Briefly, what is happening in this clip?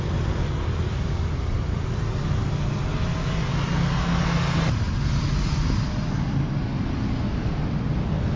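Road traffic going by: motor scooters and cars passing.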